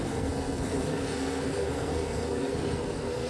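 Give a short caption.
Several racing kart engines running together at speed on a dirt oval, their tones overlapping in a steady drone.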